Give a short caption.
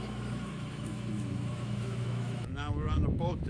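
Working model of a ship's triple-expansion steam engine running in its display case, its propeller spinning, making a steady mechanical hum.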